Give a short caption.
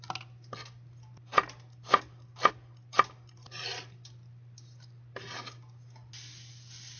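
A kitchen knife chopping vegetables on an end-grain wooden cutting board.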